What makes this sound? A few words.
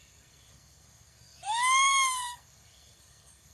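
monkey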